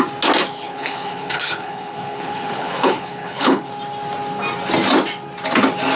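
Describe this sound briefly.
Knocks and taps of wooden panels being fitted into a wardrobe carcass, with several short bursts of a cordless drill driving screws. A steady hum runs underneath.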